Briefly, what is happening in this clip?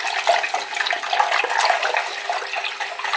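Red silicone-coated wire whisk beating a thin custard mix of egg yolks, milk, sugar and cornflour in a bowl: continuous fast sloshing and light clicking of the whisk against the bowl.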